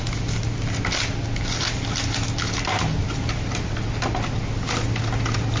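Scattered light taps and scratches of a kitten's claws on a plastic crate's grid as it paws through at another kitten inside, with one sharper click about two and a half seconds in.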